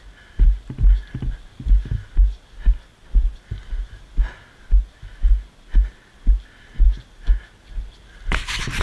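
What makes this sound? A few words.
footsteps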